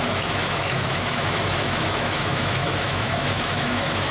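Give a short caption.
Steady spattering and splashing of water jetting out from under the cap of a pop-up rainwater filter: with the inflow above the filter's rated volume, the pop-up is lifting and water escapes past it.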